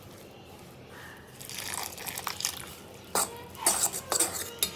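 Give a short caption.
Kitchen utensils clinking and knocking against pots and dishes.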